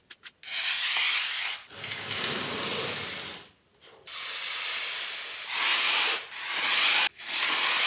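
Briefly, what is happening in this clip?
A hand rubbing and swiping dust and debris off the white plastic case of an iMac G5.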